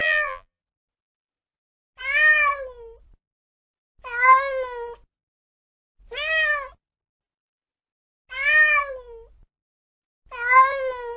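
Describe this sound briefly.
Domestic cat meowing.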